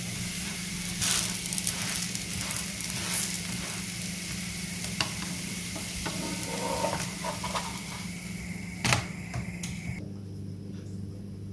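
A crepe frying in a hot pan, a steady light sizzle with a few soft taps and scrapes as it is handled. A sharp click comes about eight and a half seconds in. The sizzle then cuts off abruptly, leaving a steady low hum.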